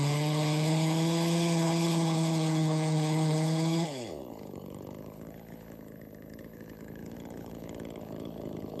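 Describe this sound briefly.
Ported two-stroke Neotec NH843 chainsaw (a Husqvarna 543XP clone with its base gasket deleted) revved to full throttle and bucking through a log, the engine pitch sagging and recovering under load as the chain cuts.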